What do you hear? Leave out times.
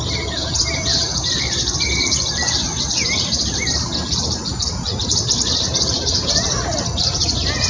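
Many small birds chirping and calling over a steady high-pitched insect drone.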